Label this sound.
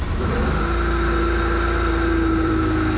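lawn tractor engine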